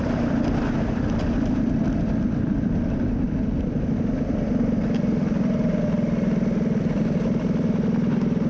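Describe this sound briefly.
Briggs & Stratton LO206 four-stroke single-cylinder kart engine running at race pace on a lap.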